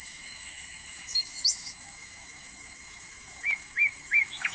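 Birds chirping over a steady high-pitched insect drone: a couple of quick notes about one and a half seconds in, then a run of short chirps near the end.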